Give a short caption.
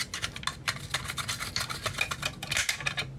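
A small brush scrubbing a soapy toy car's body in quick back-and-forth strokes, in spells with short pauses.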